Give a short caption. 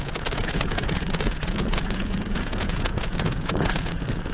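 Mountain bike clattering and rattling fast down a rocky, wet trail, with wind buffeting the camera microphone.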